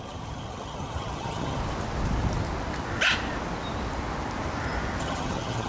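Small Affenpinscher dog giving one short, sharp yap about two and a half seconds in, over a faint low rumble.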